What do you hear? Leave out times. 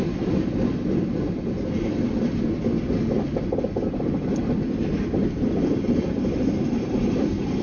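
Covered hopper cars of a freight train rolling past at close range: a steady loud rumble of steel wheels on the rails.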